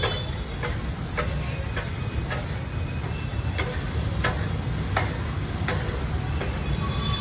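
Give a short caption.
A steel masher-spatula knocking and scraping on a large flat steel pav bhaji griddle while stirring frying onions.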